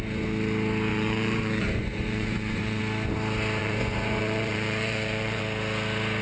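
Petrol-engined balloon inflator fan running steadily at a constant speed, blowing cold air into a hot air balloon envelope during cold inflation, heard from inside the fabric envelope.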